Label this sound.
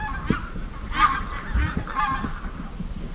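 geese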